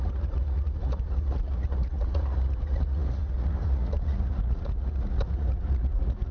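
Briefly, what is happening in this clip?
Vehicle driving on a rough track, heard from a camera on the outside of the hood: a steady low rumble of engine and tyres with scattered knocks and rattles.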